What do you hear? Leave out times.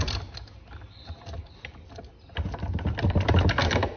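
Ratchet clicking as it turns down the forcing screw of a pulley puller, drawing the pulley off a power steering pump.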